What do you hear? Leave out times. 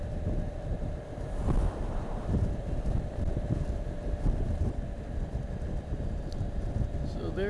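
Rotax three-cylinder engine of a 2015 Can-Am Spyder RT three-wheeled motorcycle pulling away and accelerating up through the gears, with wind rushing over the microphone and growing louder as speed builds.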